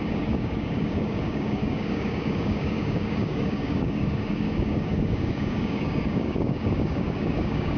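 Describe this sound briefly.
A steady engine running without pause, mixed with wind noise on the microphone.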